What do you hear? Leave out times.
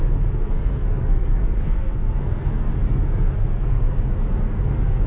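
Steady road and tyre noise with a low rumble, heard inside the cabin of a 2015 Tesla Model S cruising at about 60 mph.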